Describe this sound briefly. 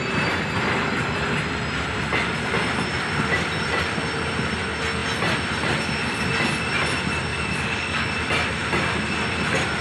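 Indian Railways train horns.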